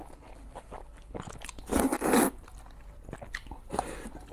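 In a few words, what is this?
slurping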